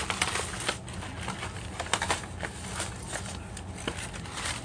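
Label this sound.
rustling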